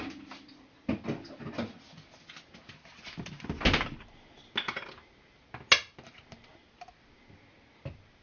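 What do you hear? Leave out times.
Countertop handling sounds: a string of knocks, clicks and clatter as a plastic milk bottle is set down and opened and plastic measuring spoons are picked up among the utensils.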